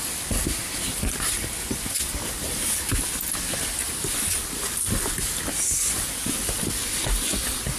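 Footsteps of hikers climbing a steep dirt trail laced with tree roots: irregular soft thuds and scuffs, a step every half second to a second.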